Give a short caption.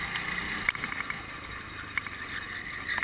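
Go-kart engine running as the kart pulls away and laps the track, its pitch rising and falling with the throttle.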